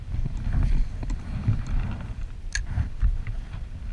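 A spinning rod and reel being cast, heard as rumbling handling noise and wind on the camera microphone, with scattered small clicks from the reel and rod. The sharpest click comes a little under three seconds in.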